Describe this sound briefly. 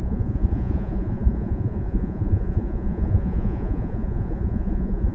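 Steady low rumble of tyre and road noise inside the cabin of a BMW i4 M50, an electric car, driving at an even speed.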